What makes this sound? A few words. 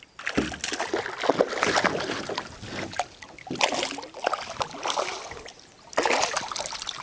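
fish splashing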